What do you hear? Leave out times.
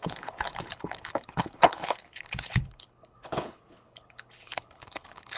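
Trading card packs being torn open by hand, the wrappers crackling and crinkling in irregular tears.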